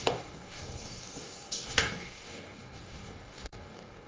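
Dry puffed rice (muri) rustling as it is tossed and mixed with a spatula in a glass bowl. A few sharp clicks of the spatula against the bowl break in, the loudest about two seconds in.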